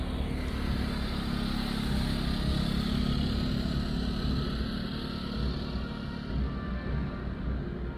湖西村, Huxi Township - on the Road
In the street, Close to schools, Traffic Sound, Came the voice of the school orchestra
Husi Township, 202縣道, 21 October 2014